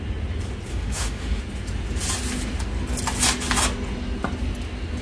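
A small packet from a brake caliper rebuild kit rustling and crinkling in gloved hands as it is handled and opened, in a few short bursts, over a low steady hum.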